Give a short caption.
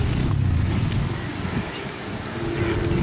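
Outdoor wildlife ambience.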